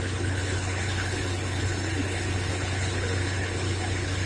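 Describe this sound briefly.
Steady low hum with faint hiss: room tone, with no distinct event.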